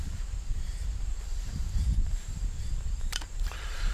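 Heavy shears cutting through thick leather over a low rumble, with a couple of sharp clicks near the end.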